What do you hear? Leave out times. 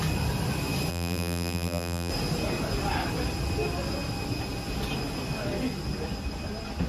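Steady low machinery rumble with a thin, steady high whine: the ground noise of a parked airliner at the jet bridge.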